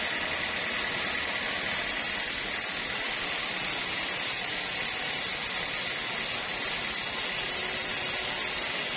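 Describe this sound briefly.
Sawmill band saw running and ripping through a beam of old Javanese heartwood timber: a steady, loud, high-pitched hiss and whine of the blade in the cut.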